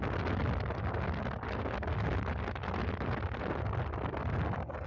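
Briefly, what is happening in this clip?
Road noise of a vehicle driving along a street, with wind rushing over the microphone.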